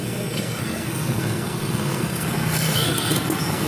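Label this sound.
machine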